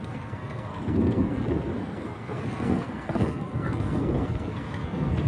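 Thunder rumbling in several rolling waves, starting about a second in, over a steady hiss of rain.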